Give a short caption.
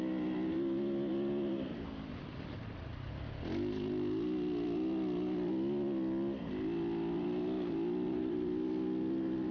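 Yamaha dirt bike engine, heard from on board, running hard under load.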